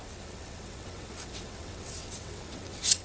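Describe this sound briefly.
Paper being handled and laid down on a cutting mat.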